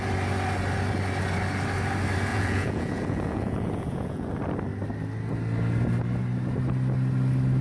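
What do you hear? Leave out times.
Golfstream (Parsun) T8 8 hp two-stroke outboard motor running under way.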